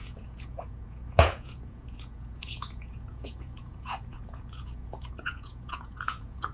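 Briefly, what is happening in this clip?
Bubble gum chewed close to the microphone: irregular short wet clicks and smacks of the mouth.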